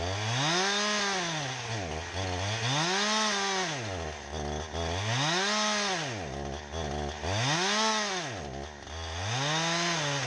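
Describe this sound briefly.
Gas chainsaw cutting through a large log round.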